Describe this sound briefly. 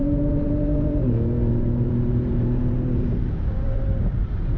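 The 2023 Nissan Z Proto's twin-turbo 3.0-litre V6, with catless downpipes and a full 3-inch exhaust, heard from inside the cabin accelerating.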